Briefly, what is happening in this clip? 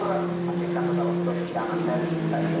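A single-seater race car's turbocharged four-cylinder engine running at speed, a steady drone at an almost constant pitch, with a voice talking over it.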